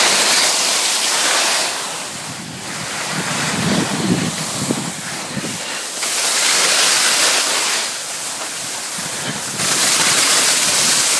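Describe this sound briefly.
Wind buffeting the microphone of a moving skier.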